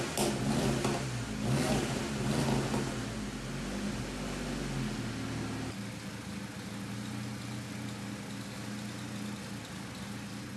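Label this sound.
car engine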